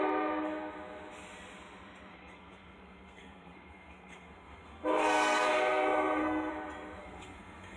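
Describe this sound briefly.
Freight locomotive's air horn, several notes at once, sounding for a grade crossing: a long blast, a short one.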